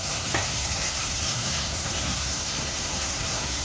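Minced mutton and chopped onions frying in hot oil in a pan: a steady sizzling hiss with a few faint pops.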